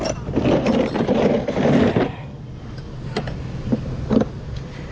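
Metal sockets and ratchets clinking and rattling in a plastic socket-set case as it is opened and a gloved hand sorts through the tools. A dense clatter lasts about two seconds, then a few separate sharp clicks follow.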